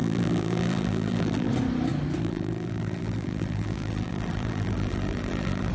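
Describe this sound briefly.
Yezdi CL II 250's single-cylinder two-stroke engine running and revved up and down again and again, its pitch rising and falling in repeated sweeps, with a quieter stretch a little past the two-thirds mark before it is opened up again.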